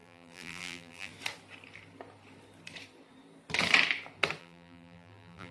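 Hands handling a boxed power bank and its cardboard and plastic packaging: scattered rustles and light clicks, with a louder rustling scrape about four seconds in followed by a sharp click.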